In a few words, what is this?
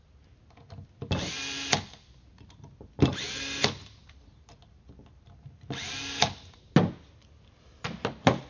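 electric screwdriver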